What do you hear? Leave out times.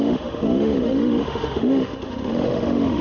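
KTM 300 two-stroke dirt bike engine on the throttle, revving up and down over and over as the rider works it along rough trail.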